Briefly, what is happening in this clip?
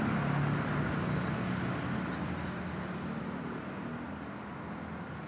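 A motor engine running steadily nearby, its pitch wandering up and down.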